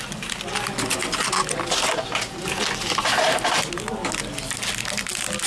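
Baseball cards being handled and shuffled, with the foil wrapper of a card pack crinkling in the hands in irregular rustles.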